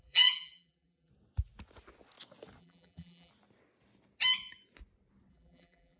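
Two short, loud, high-pitched squeaks about four seconds apart, with soft thumps and rustling of handling between them.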